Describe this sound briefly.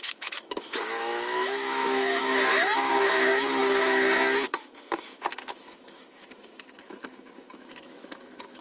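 Electric drill drilling out the triangular security screws of a space heater's sheet-metal case.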